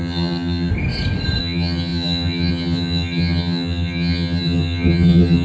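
Container wagons of a Pacific National freight train rolling past with a steady rumble, and a high chirping repeating about twice a second over it. Wind buffets the microphone about four and a half seconds in.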